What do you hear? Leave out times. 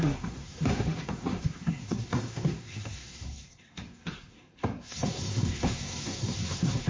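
Dishes being washed by hand at a kitchen sink: tap water running and splashing, with plates and a plastic dish rack clattering and knocking.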